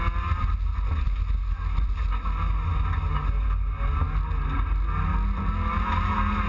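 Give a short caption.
Dacia Logan Cup race car's four-cylinder engine heard from inside the cabin, running hard under racing with the revs climbing and dropping back several times, over a heavy constant rumble of tyres and road.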